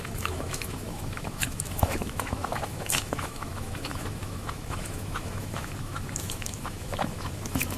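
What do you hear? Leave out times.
Close-miked chewing of a mouthful of rice mixed with mashed bharta, with many scattered sharp, wet clicks from the mouth.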